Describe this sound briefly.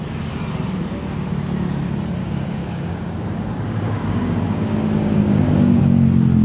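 Busy city road traffic: cars and motorcycles passing.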